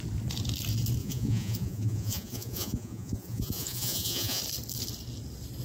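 Fresh snow crunching and crackling as it is pressed and scraped, with a few short low thumps about three seconds in.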